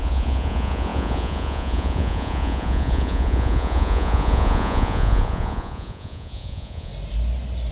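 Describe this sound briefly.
Common swifts and house martins calling: many short, shrill, high-pitched calls repeated throughout.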